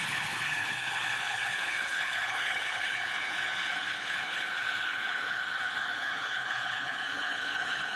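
Piko H0 'Ludmilla' model diesel locomotive running along the track with its coaches: a steady whine with a rumble under it.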